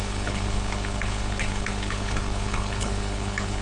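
Light, irregular ticks and taps of handwriting input on a computer as a word is written out, over a steady low electrical hum.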